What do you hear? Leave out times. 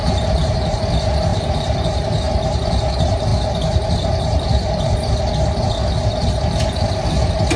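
Potter's wheel spinning, its drive giving a steady high squeal over a low rumble.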